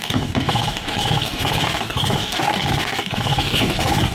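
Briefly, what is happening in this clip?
Airsoft electric guns firing short full-auto bursts, one after another: rapid clicking over a motor-and-gearbox whine.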